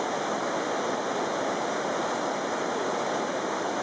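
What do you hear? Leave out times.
Loud, steady rush of whitewater rapids, the stream pouring and foaming over rocks.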